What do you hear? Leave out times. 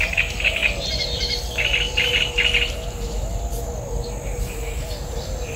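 Birds calling outdoors.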